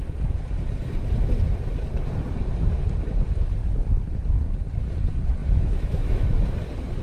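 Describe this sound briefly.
Wind buffeting the microphone in a steady low rumble, with small waves washing and splashing against the rocks.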